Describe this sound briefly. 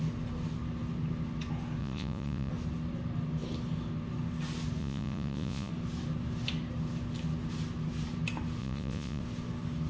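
Eating at the table: a metal spoon now and then clicks against brass bowls.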